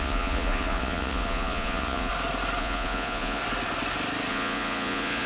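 Single-cylinder four-stroke engine of a Honda CRF450 dirt bike, heard from on the bike, running steadily without a rev change. A deep low rumble sits underneath it and fades out about two-thirds of the way through.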